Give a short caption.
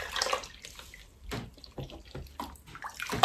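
Water splashing and dripping in a plastic bin as a wig is dunked in a watercolor dye bath and lifted out.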